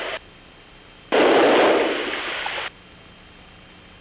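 A short burst of hiss that starts suddenly about a second in, fades over about a second and a half and then cuts off, over faint steady background hiss.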